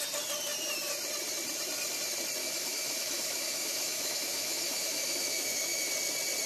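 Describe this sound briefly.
Black & Decker 1321 half-inch heavy-duty corded drill boring a 2 9/16-inch spade-type bit through wood: the motor whine starts suddenly and runs steadily under load, bogging down a little.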